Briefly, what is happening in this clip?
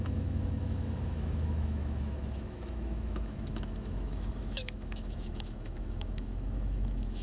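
A 1955 Cadillac's V8 heard from inside the car while driving: a low engine drone that swells and eases several times with the throttle, over road noise. Scattered light clicks and rattles.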